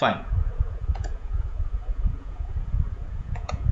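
Computer mouse clicking: two pairs of quick clicks, one about a second in and one near the end.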